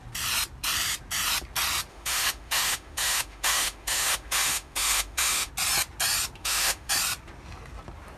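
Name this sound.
spray can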